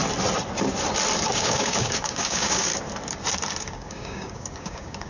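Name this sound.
plastic bag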